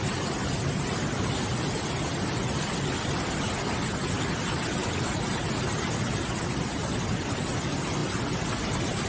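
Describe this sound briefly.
Fast mountain river rushing through whitewater rapids over boulders: a loud, steady rush of water.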